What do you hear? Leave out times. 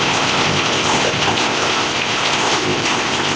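Steady rain falling on surfaces, with scattered faint drop ticks.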